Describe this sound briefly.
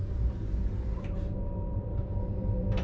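Interior running noise of an ICE 3 high-speed train at speed: a steady low rumble with a few steady hum tones.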